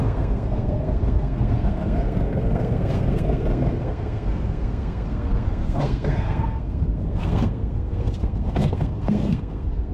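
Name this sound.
engine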